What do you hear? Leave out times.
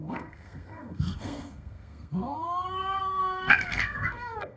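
Cats yowling in a standoff: a long, low yowl that slowly falls in pitch.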